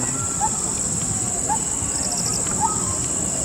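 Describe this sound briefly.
A steady, high-pitched drone of insects.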